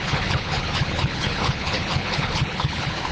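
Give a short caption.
Band sawmill's engine running steadily at idle, with a quick, even pulse; the blade is not yet cutting.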